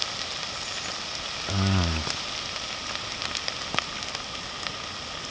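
Campfire crackling and hissing steadily, with scattered faint pops. About two seconds in, a man makes a brief low hum.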